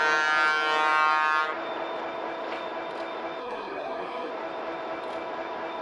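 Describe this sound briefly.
Horn of an approaching railroad snowplow train sounding a series of blasts: three longer ones, the third the longest and loudest.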